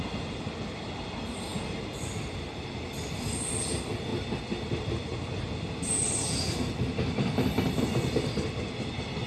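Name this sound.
freight train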